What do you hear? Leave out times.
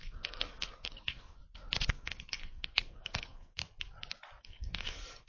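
A whiteboard being wiped with a handheld eraser.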